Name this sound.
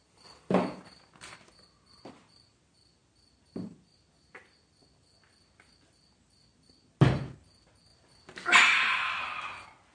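insect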